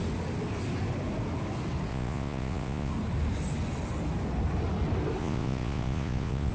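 Dense road traffic of many cars and motorcycles: a steady mixed rumble of engines and tyres, with a brief swell of heavier low rumble near the end.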